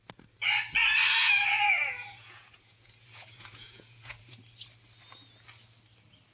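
A rooster crows once, about half a second in: one loud call of about a second and a half that drops in pitch at the end.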